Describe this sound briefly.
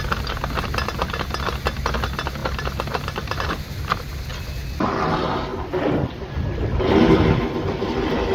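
Lock paddle gear being wound up with a windlass, its ratchet pawl making a rapid, even clicking over the gear teeth as the paddle is raised.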